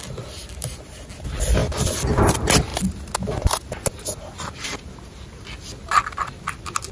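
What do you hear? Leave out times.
A paper tissue rubbed over a glazed ceramic bowl in a long run of quick scratchy wiping strokes, among light handling noises. A few sharp knocks of the bowl being handled and set down.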